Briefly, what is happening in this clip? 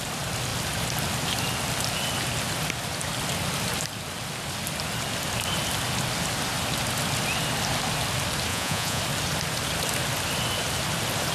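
Steady rain falling on shallow floodwater and soaked ground, with scattered drop clicks.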